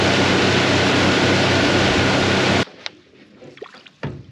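Outboard motor running a boat at speed, with rushing water and wind noise, cut off sharply about three seconds in. After that it is nearly quiet on calm water, with a few faint knocks and rustles as a mullet net is hauled in over the side of the boat.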